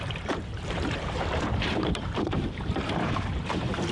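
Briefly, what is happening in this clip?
Wind buffeting the microphone over choppy water slapping and splashing against the hull of a small cedar strip sailing canoe under way.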